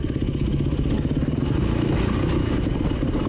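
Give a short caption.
Yamaha dirt bike engine running under load, its pitch rising and falling with the throttle as it rides over rock.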